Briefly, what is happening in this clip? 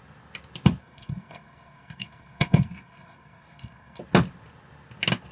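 LEGO-compatible plastic bricks and plates being pressed together by hand.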